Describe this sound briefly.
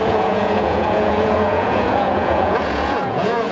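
IndyCar open-wheel race car engines running at high revs past the grandstand, their pitch falling as they brake and climbing as they accelerate.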